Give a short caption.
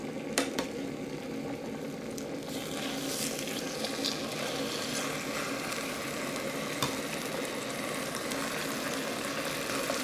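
A portable gas stove clicks alight and burns with a steady low rush.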